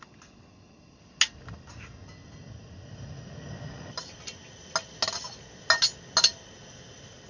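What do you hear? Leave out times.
Metal utensils clinking and knocking against pots and pans, several sharp clinks.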